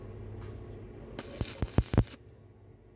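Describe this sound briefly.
Stick (arc) welding: steel strips tack-welded to a frame.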